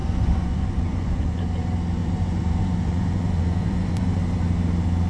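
Steady engine and road rumble heard inside the cabin of a moving minibus.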